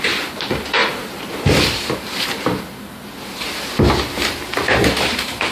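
A golden retriever puppy licking and gnawing a frozen stuffed rubber Kong toy as it knocks against a hardwood floor: irregular clicks and knocks, the two loudest about one and a half and three and a half seconds in.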